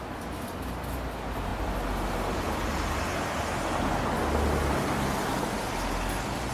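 Street traffic noise: a double-decker bus idling at a stop close by while cars pass, the loudest pass about four to five seconds in.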